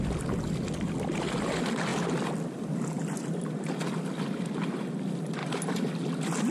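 Sea water lapping and splashing around a kayak, with small splashes from a hooked fish thrashing at the surface. Wind buffets the microphone with a low rumble that eases about two seconds in.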